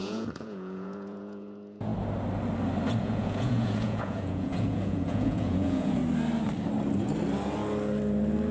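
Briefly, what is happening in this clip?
Rally cars at full throttle on a loose gravel stage, heard in a run of separate passes. The engines rev up and drop sharply through quick gear changes, over the noise of tyres on gravel.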